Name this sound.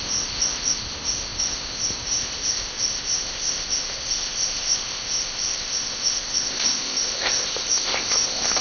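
insect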